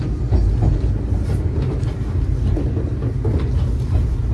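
Interior running noise of a Nagano Electric Railway 3500 series electric train car: a steady low rumble from the wheels and running gear, with faint scattered clicks and rattles.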